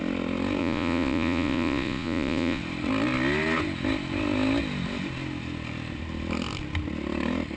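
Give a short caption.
Yamaha quad bike's engine revving up hard and easing off again and again as it is ridden around a dirt track, its pitch climbing with each surge, along with clattering from the ride over rough ground.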